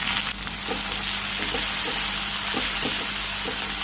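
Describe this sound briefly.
Chopped onion sizzling steadily in hot sesame oil in a kadai, just added and being sautéed, with light scrapes of a spatula stirring it through the pan.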